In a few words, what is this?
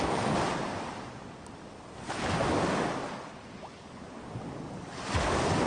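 waves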